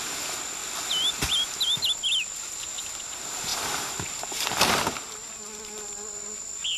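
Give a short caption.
A steady, high-pitched insect drone throughout, with scattered knocks and rustles as bamboo poles are handled and laid across the pit, and two brief clusters of short high chirps.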